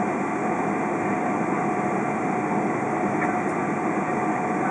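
Steady cabin noise inside a Boeing 777-200 airliner taxiing, its jet engines running at low power under a constant rush of air, with a faint steady tone.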